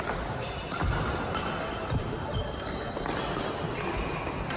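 Doubles badminton rally: a string of sharp racket-on-shuttlecock hits at irregular intervals of about half a second, mixed with heavy thuds of players' feet landing on the court floor, in an echoing sports hall.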